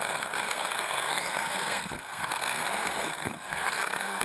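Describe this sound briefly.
Onboard sound of a Team Associated RC8.2e 1/8-scale brushless electric buggy racing on a dirt track: motor and drivetrain whine rising and falling with the throttle over tyre and chassis noise. Knocks come from bumps and jump landings.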